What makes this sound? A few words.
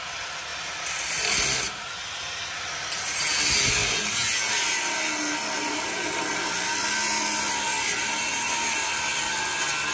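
angle grinder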